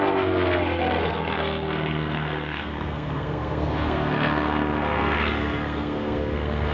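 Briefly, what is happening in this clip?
Aerobatic biplane's propeller engine running hard through manoeuvres, its note falling and rising as the plane swoops and turns.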